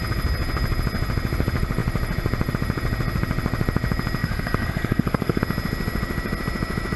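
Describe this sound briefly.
Bell 206B3 JetRanger helicopter in flight: the steady high whine of its Allison 250 turboshaft over the main rotor's low, continuous rumble.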